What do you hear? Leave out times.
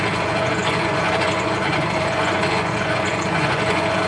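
Myford Super 7 lathe humming steadily.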